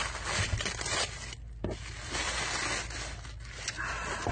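Tissue paper rustling and crinkling as gift wrapping is pulled open by hand, with a few light knocks.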